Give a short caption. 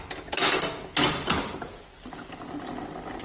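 Sheet-metal four-fold paper briquette press clanking and rattling as its frame and handles are worked by hand.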